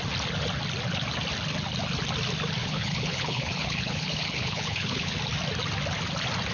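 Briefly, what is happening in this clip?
Floodwater from rain-flooded rice paddies running fast over the ground: a steady sound of flowing, trickling water.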